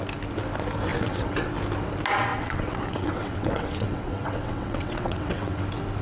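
Sausage corn dogs being bitten and chewed close to a clip-on microphone: scattered short crackles and mouth sounds.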